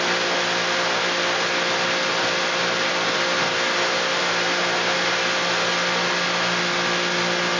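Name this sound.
pressure washer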